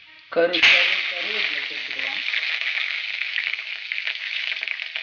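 Chopped green chillies dropped into hot oil in a kadai about half a second in, setting off a sudden loud sizzle that settles into steady frying.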